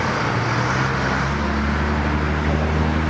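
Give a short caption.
An engine running steadily, loud and close.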